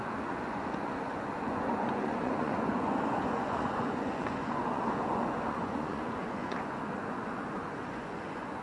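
A car passing on the road, its tyre and engine noise swelling about one and a half seconds in and fading away over the following seconds.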